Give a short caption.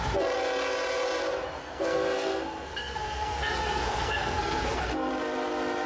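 BNSF diesel freight locomotives passing close by with a deep rumble while the lead unit's multi-tone air horn sounds a blast, a short blast.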